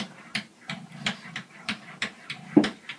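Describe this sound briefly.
A cat's paws tapping and patting against a bathroom mirror.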